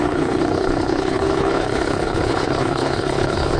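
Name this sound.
motorcycle engine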